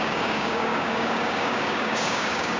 Recording of buses passing on their route, some teenagers shouting in the area, the chatter from pedestrians, and a loud motorcycle riding by.